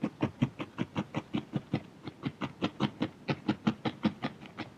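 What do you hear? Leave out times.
A felting needle stabbing repeatedly through a cone of wool into a foam felting pad, compacting the wool.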